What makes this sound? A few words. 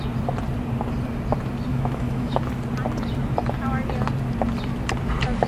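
footsteps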